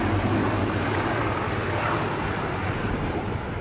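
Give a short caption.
Formation of six Hawker Hurricanes with Rolls-Royce Merlin V12 piston engines droning overhead.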